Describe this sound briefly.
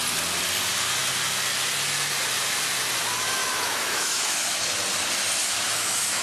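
A 4x4 SUV's engine working hard under load while the vehicle is pulled or pulls up a loose slope on a tow strap, with its wheels spinning in the dirt.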